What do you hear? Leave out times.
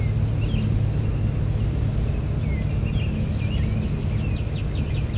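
Birds chirping outdoors over a steady low rumble.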